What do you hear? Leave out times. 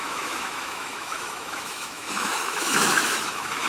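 Ocean waves breaking and washing up a beach.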